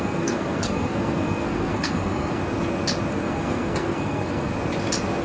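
Steady hum and hiss of room noise with a faint high tone, broken by several light ticks at uneven intervals.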